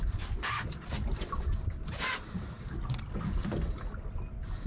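Wind and water sounds around an anchored fishing boat, a steady low rumble. Two short hissing bursts come about a second and two seconds in.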